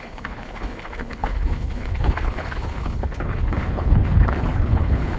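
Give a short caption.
Mountain bike rolling fast down a dirt singletrack: tyres rumbling over the dirt with scattered clicks and rattles from bumps, and wind buffeting the microphone. It grows louder as the bike picks up speed.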